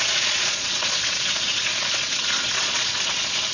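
Chicken thighs frying in olive oil in a stainless steel pot, a steady sizzle.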